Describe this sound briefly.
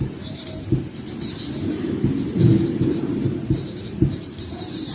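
Marker pen writing on a white board, faint uneven strokes with a few small taps of the tip.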